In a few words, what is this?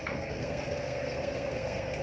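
boat engine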